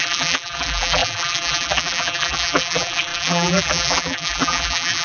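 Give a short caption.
Ground meat and onions sizzling steadily in hot oil in a non-stick frying pan, with frequent small crackles and pops.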